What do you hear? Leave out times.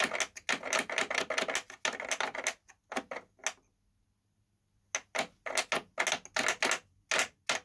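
Rapid, typewriter-like clicking and tapping of a screwed-on metal bracket against the plastic body of a Hoover Turbopower Freedom upright vacuum cleaner as it is flicked by hand. The bracket is a makeshift repair standing in for a snapped-off cord-hook clip.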